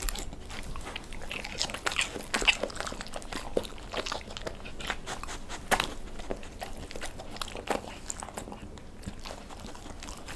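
Two dogs chewing and lip-smacking on pieces of burger patty taken from a hand, close to the microphone: a quick run of wet mouth clicks and chews that thins out about seven and a half seconds in.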